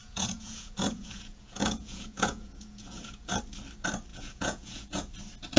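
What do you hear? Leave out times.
Scissors cutting white fabric along a pinned paper collar pattern.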